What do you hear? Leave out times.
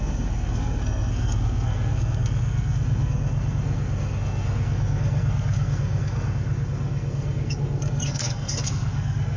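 Bucket truck's engine running steadily while the boom swings, a low hum throughout.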